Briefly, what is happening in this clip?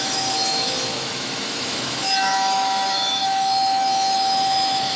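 Double-head CNC spindle shaper running: its high-speed cutter spindles give a steady high whine over the noise of the cutters shaping the curved edge of a wooden chair part.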